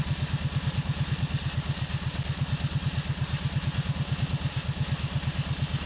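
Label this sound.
ATV engine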